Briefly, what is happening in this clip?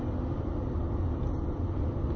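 Steady low background rumble.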